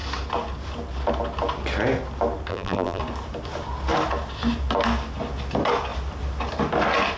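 Stiff rawhide lacing being pulled and unwound from the back of a rawhide frame drum, dragging against the hide and wooden rim in irregular scrapes and rubs. A steady low hum runs underneath.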